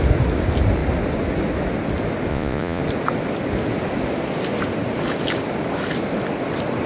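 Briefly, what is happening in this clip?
Bare feet stepping in wet mud.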